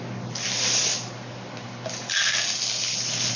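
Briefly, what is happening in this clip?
Dry beans and rice pouring from one plastic cup into another, a rushing rattle in repeated pours broken by short pauses, with a few sharp clicks of grains or cups.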